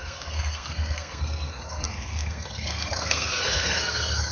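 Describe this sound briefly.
Toy radio-controlled monster truck driving on an asphalt path: its small electric motor whirs and its plastic wheels rattle and scrape.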